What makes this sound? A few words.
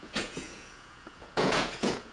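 breathing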